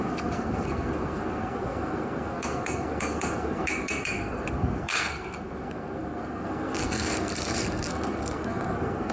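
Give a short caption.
Plastic toy fruit halves being pulled and sliced apart at their hook-and-loop fastener discs: short ripping scrapes, with sharp clicks and knocks of hard plastic pieces and a plastic knife against a plastic board, over a steady low hum.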